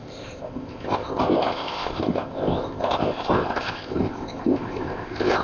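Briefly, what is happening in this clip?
Hooked salmon trout splashing at the surface as it is brought to the landing net, a series of irregular splashes.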